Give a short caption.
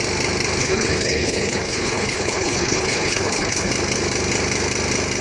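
Small engine running steadily, powering the hydraulics of a tow-behind backhoe.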